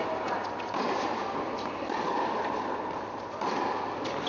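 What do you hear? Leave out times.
Tennis balls struck back and forth in a baseline rally on an indoor hard court.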